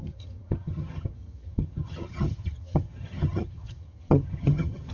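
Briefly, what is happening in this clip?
Hand-tool work on wood: irregular knocks and scraping strokes.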